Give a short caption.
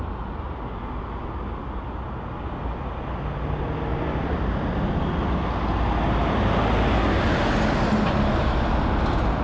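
Road traffic passing close by.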